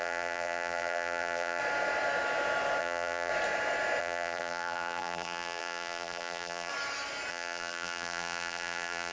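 Embossing heat gun blowing steadily, a rush of air with a steady motor whine, as it melts embossing powder on vellum. Its sound drops a little about five and a half seconds in.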